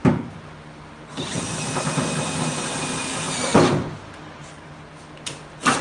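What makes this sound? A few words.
drill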